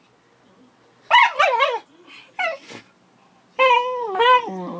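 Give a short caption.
A schnauzer and an akita–labrador puppy squabbling.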